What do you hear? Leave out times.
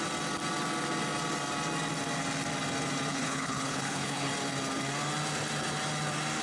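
Vintage snowmobile engine running under way, heard from the sled itself.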